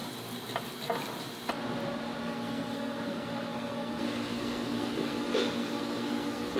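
A steady machine hum with a few short, light clicks and clinks scattered through it.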